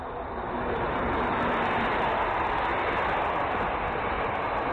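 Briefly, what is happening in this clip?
A diesel-hauled passenger train passing close by.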